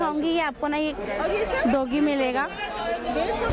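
People talking close by, with voices through most of the stretch and chatter behind them.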